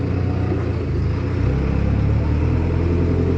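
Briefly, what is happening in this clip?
Backhoe loader's diesel engine running, heard from inside the cab, its speed rising and falling several times.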